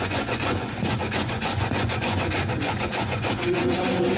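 A vegetable being shredded by hand on a stainless steel box grater, in rhythmic rasping strokes several times a second.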